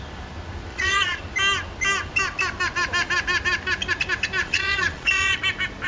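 Yellow-casqued hornbill calling: a run of loud, short calls over about five seconds, each sliding down in pitch, spaced out at first and then quickening to several a second before stopping.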